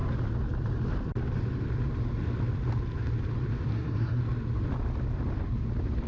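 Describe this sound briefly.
Steady low rumble of travel noise with wind buffeting the microphone.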